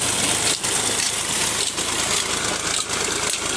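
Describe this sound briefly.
Fiat 480 tractor's diesel engine running steadily as it drives two tubewell pumps through a long belt and shaft, mixed with the steady rush of water pouring from a 7-inch delivery pipe into a concrete tank. Frequent sharp ticks run through it.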